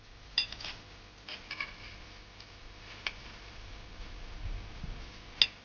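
A metal spoon clinking against a steel pot as turmeric rhizomes are stirred in water, a few sharp ringing clicks over a low rumble.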